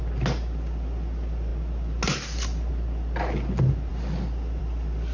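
Staple gun firing three sharp shots about two seconds apart, driving staples through canvas seat-cover fabric into a wooden seat frame, with fabric rustling just before the last shot. A steady low hum runs underneath.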